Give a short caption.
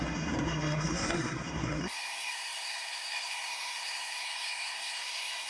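Bandsaw running, with a wooden lure blank fed into the blade.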